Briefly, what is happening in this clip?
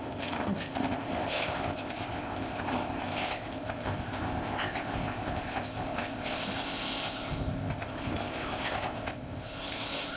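Log Max 7000XT harvester head on a Kobelco excavator carrier processing radiata pine: the diesel engine and hydraulics run steadily under load while the feed rollers and delimbing knives work the stems, with frequent sharp cracks and knocks of snapping branches and wood.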